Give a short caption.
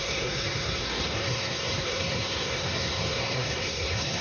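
Cox .049 Sure Start glow engine swinging a 5x3 propeller: a few clicks as the prop is flipped by hand.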